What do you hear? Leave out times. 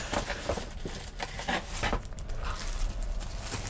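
Soft rustling and scattered small clicks of things being handled at a table.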